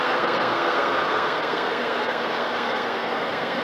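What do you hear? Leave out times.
Yamaha TMAX 500 maxiscooter's parallel-twin engine running while riding.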